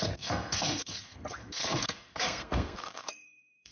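Chef's knife whacking garlic cloves against a wooden cutting board, about ten quick blows at roughly three a second to crush them for peeling. A short bright ding sounds near the end.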